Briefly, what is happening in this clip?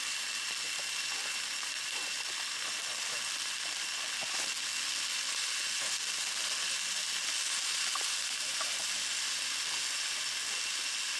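Pig liver frying in a metal pan over wood coals.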